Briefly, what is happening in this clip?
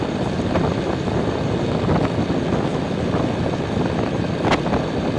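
Motorcycle riding at highway speed: a loud, steady rush of wind over the microphone mixed with engine and road noise, with a few brief knocks from wind buffeting.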